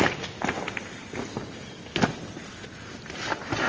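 Footsteps on loose gravel: a few soft, irregularly spaced crunches.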